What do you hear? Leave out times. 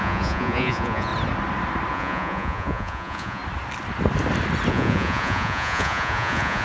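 Outdoor rumble of wind on the microphone under a distant engine drone, whose faint hum falls slowly in pitch as it passes.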